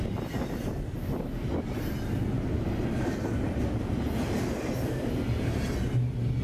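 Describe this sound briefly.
CSX double-stack intermodal freight train rolling past at close range over a steel girder bridge: a steady, loud rumble of the well cars with the wheels clattering over the rail joints.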